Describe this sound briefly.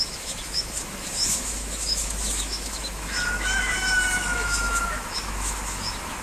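A rooster crowing faintly.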